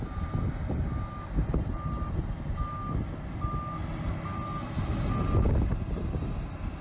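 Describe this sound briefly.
Shantui crawler bulldozer's diesel engine running under load.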